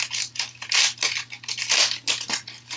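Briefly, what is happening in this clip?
Foil trading-card pack wrapper being torn open and crinkled by hand, a run of irregular crackling rustles.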